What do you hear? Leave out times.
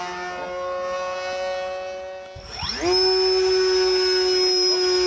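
Propeller motor of a 1.2 m flying-wing UAV running at a steady high whine as the plane is held up for an automatic hand-launched takeoff.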